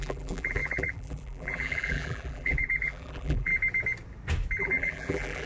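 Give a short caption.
Honda Element's key-reminder warning chime beeping with the driver's door open and the key left in the ignition.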